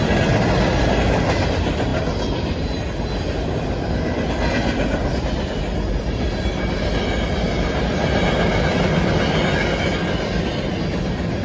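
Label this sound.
freight train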